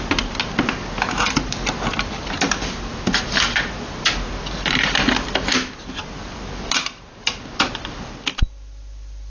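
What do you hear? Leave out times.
Irregular clicks and clatter as a homemade cassette player is handled: its plastic cassette-compartment lid is opened, a cassette is loaded and the lid is pressed shut.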